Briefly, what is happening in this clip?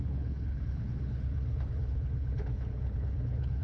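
Harley-Davidson bagger's V-twin engine running under way on a winding climb, its engine speed rising and falling through the bends.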